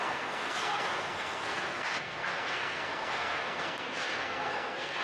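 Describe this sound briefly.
Live ice hockey play in an arena: skates scraping on the ice, stick and puck clacks and scattered spectator voices over a steady hall rumble.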